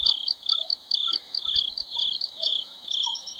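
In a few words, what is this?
cricket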